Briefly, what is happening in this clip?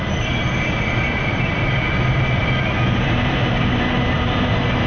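Class 401 ICE (ICE 1) high-speed train creeping slowly past as it arrives, its rumble carrying thin steady high-pitched tones.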